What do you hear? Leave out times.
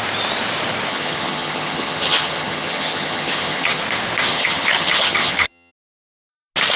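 Dry fallen leaves crackling underfoot as a child shifts and steps.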